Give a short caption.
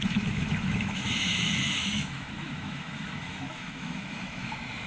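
Scuba diver breathing through a regulator, heard underwater.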